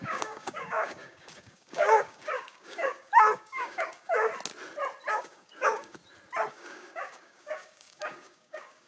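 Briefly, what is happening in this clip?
Hunting dogs giving tongue.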